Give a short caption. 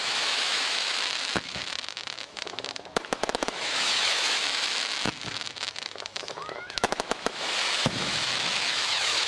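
Fireworks display: multi-shot cakes firing in quick succession, rapid sharp bangs of launches and bursts mixed with repeated patches of crackle and hiss from gold crackling stars.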